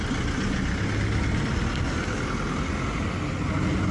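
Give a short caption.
Engine of a Mercedes Sprinter flatbed tow truck running as it drives, with street traffic around it. The low rumble swells a little.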